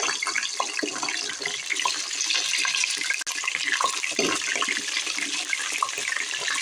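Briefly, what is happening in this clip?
Chicken thigh pieces sizzling and crackling steadily in hot oil in a pot as more pieces are laid in, with a few soft knocks along the way.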